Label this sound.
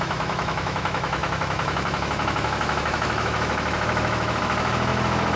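model engine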